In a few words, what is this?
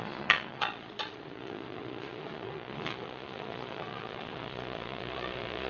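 pot lid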